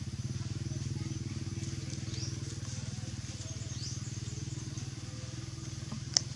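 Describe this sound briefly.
A steady low hum of an engine running, with a few short bird chirps.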